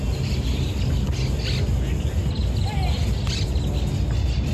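Small birds chirping repeatedly over a steady wind rumble on the microphone, with a single short thud about a second in.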